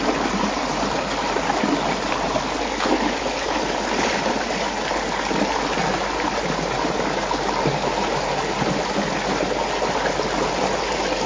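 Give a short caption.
Water rushing and churning steadily in a whirlpool, with a few faint light knocks now and then.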